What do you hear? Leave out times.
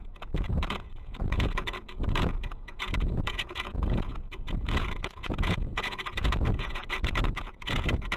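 Wind buffeting the microphone of a model rocket's onboard camera during descent: a loud, gusty rushing with irregular rapid pulses, heaviest in the low end.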